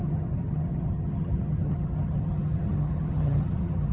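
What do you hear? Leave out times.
Volvo FH 540 truck's six-cylinder diesel running on the highway: a steady low engine and road rumble, with a faint whine slowly rising in pitch.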